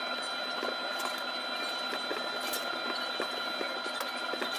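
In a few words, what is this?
food handling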